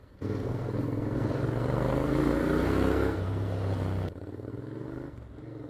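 Motorcycle engine coming in suddenly under throttle and pulling hard, its pitch rising steadily, then dropping back about four seconds in as the throttle eases, leaving a lower, steady running note.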